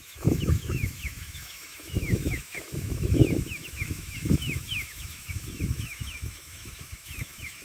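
Young chickens peeping: a string of short, high, falling peeps that stops shortly before the end. Under them runs an irregular low rumble.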